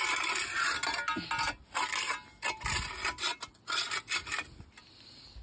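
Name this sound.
shovel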